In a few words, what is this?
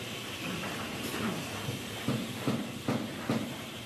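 construction noise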